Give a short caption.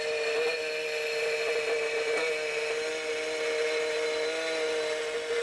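Hand hacksaw cutting through aluminum angle stock clamped in a bench vise, with a steady pitched hum running under the strokes.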